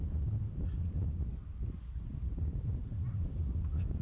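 Wind buffeting the microphone: a loud, low rumble that rises and falls in gusts.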